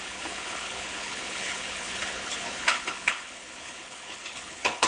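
Sun gear shell being worked out of a Ford 4R75E transmission case, steel parts clinking against each other: a few sharp clicks about three seconds in and again near the end, over a steady hiss.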